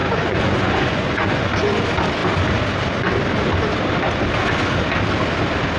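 Footsteps climbing the metal steps of a stopped escalator, about two sharp steps a second, over a steady background rumble.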